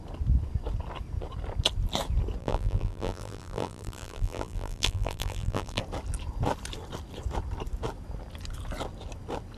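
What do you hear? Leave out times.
A man eating duck larb close to the microphone: chewing with many sharp crunches, irregular and spread throughout.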